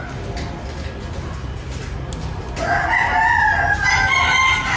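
A cat yowling during mating: one long, wavering call that begins about three seconds in and is still going at the end.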